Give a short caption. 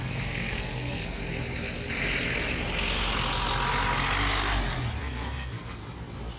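Street traffic at a city intersection: a car drives past close by.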